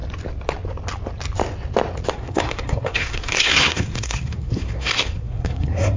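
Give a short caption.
Close-up eating sounds: crunchy bites and chewing, including a bite of a raw spring onion stalk.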